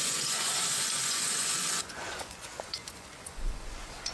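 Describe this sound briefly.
Albacore tuna loin searing in oil in a stainless steel frying pan on a gas camp stove.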